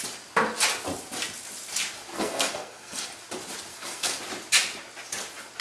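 Dog's paws knocking and scuffing on a wooden training table: irregular knocks, the loudest about half a second in, others spaced a second or two apart.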